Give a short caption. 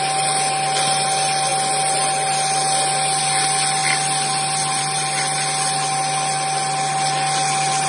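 Laser cleaning machine running while it burns carbon deposits off an engine cylinder head's valves: a steady hum with a constant high-pitched tone.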